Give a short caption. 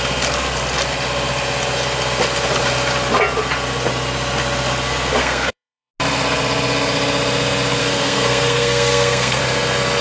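JCB tracked excavator's diesel engine running steadily at a constant pitch.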